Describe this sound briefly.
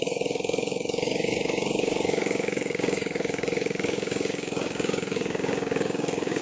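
Motorcycle engine driving a homemade wooden car, running steadily under way.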